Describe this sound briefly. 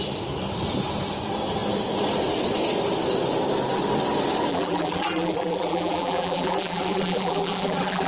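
Old two-car electric street tram rolling past close by.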